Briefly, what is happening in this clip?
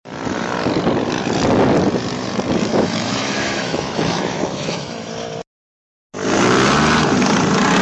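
Loud, distorted sound of off-road vehicle engines running and revving, with the pitch rising and falling.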